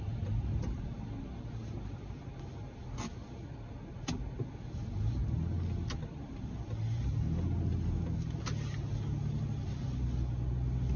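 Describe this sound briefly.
A car driving on wet city streets, heard from inside the cabin.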